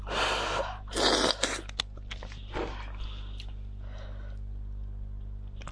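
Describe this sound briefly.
Wet slurping and chewing of spicy enoki mushrooms pulled from chili-oil broth.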